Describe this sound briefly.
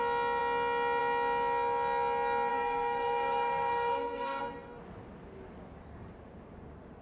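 Railway locomotive horn.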